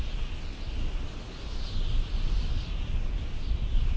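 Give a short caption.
Many birds chirping together in a dense, continuous chatter over a low, uneven rumble.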